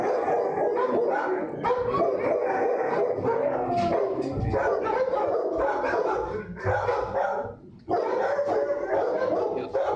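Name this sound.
dogs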